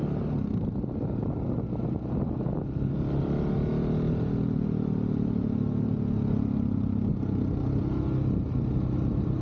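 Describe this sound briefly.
Motorcycle engine heard from the bike as it is ridden round a track, the revs climbing and dropping again and again with throttle and gear changes through the corners.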